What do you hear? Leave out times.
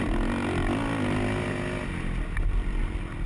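A racing quad's engine heard from on board, revving up and dropping off again and again under hard riding, with knocks and rattles from the rough dirt track.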